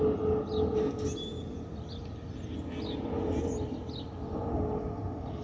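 Airbus A319 jet passing overhead and moving away: a low engine rumble with a steady whistle from the fuel over-pressure protector (FOPP) vents under the wings, fading a little midway and then returning. Small birds chirp over it.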